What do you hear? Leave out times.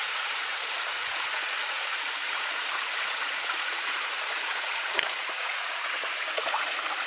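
Shallow rocky stream running over stones: a steady rush and trickle of water.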